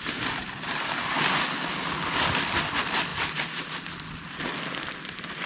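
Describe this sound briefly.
Crinkly rustling of hot-tent fabric as it is pulled from its stuff sack and shaken out, rising and falling in surges.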